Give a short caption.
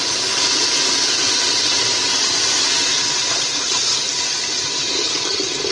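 A stream of water pouring steadily into an aluminium pot, splashing into the browned beef and spice mixture at the bottom.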